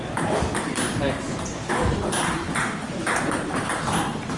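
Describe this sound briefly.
A table tennis rally: the ball clicking sharply off paddles and the table, hit after hit.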